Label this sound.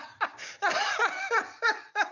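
laughter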